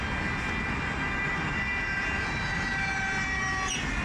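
High whine of a foam RC plane's motor and propeller in flight, several tones drifting slowly lower, over a low steady rumble of street traffic. Two short high chirps near the end.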